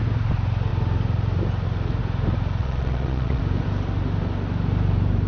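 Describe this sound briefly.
BMW R1250RT boxer-twin engine running steadily at cruising speed under a rush of wind noise on the microphone.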